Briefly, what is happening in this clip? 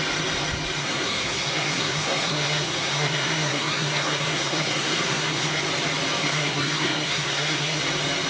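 Rio Grande Southern No. 20, a Schenectady-built steam locomotive standing under steam, hissing steadily with a constant low hum underneath.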